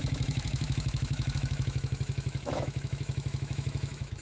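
Small single-cylinder engine of a 49cc Chinese kids' ATV idling with a rapid, even putter, running on choke after starting on its new starter solenoid. The beat eases and gets quieter in the second half.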